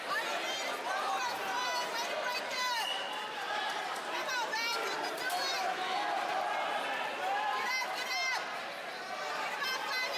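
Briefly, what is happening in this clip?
Crowd of spectators talking and yelling in a gymnasium, many voices overlapping.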